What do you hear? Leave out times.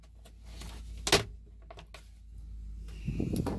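Plastic dash trim on a 2005 Ford Super Duty being pried loose with a plastic pry tool.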